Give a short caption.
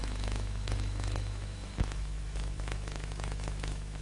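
Hum and crackle of an old 1963 film soundtrack.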